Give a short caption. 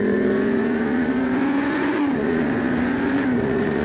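Sport motorcycle's engine heard from onboard at speed, with a rush of wind noise.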